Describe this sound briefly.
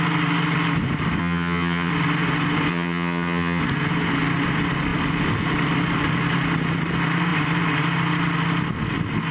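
Gaui 500X quadcopter's brushless electric motors and propellers buzzing steadily in flight, heard from the on-board camera over a constant hiss.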